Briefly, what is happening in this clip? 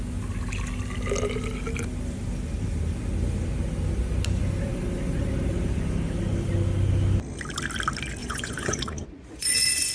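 Water rushing steadily through a DIY manual espresso machine as it is flushed.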